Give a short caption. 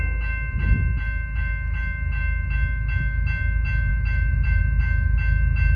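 Wind buffeting the microphone over the rumble of an approaching Union Pacific freight train.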